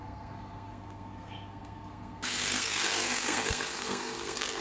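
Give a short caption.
Handheld 1500 W laser cleaning head firing onto rusty steel.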